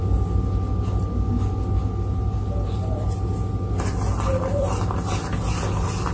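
Shredded cheese being scattered by hand over eggs in a skillet: faint light rustling and crackles starting about three and a half seconds in, over a steady low hum.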